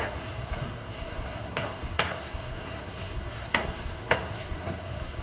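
Wooden spatula stirring thick chilli con carne mince in a non-stick frying pan, with about six sharp scrapes and taps against the pan over a soft, steady sizzle of the simmering sauce.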